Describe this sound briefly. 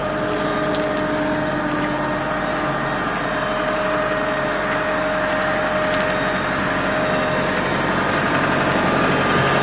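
Cat M315D wheeled excavator's diesel engine idling steadily.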